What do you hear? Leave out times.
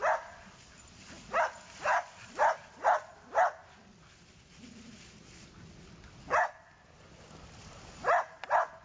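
A dog barking over and over in quick runs of two to four short, sharp barks with brief pauses between runs. These are play barks during rough chasing and tugging over a stick between two young dogs.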